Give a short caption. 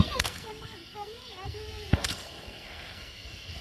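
Handheld Roman candle firing.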